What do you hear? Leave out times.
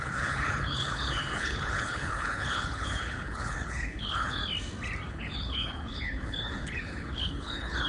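A flock of crows cawing continuously, a dense overlapping chorus.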